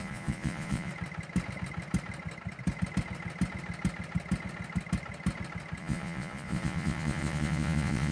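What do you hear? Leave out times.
Small single garden-tractor engine running at a low, pulsing idle.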